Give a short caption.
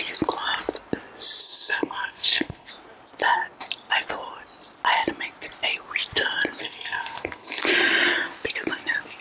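Close-mic whispering with wet mouth clicks, mixed with the crackle and rub of black gloves moving right at the microphone.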